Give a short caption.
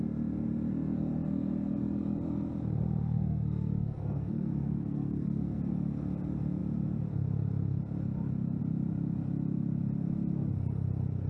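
Small motorcycle engine running while riding at a steady low speed, heard from on the bike.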